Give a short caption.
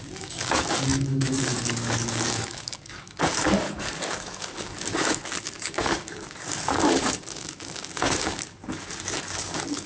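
Plastic wrapping film on framed paintings crinkling and rustling as the frames are handled and moved, in irregular bursts with a few sharper snaps.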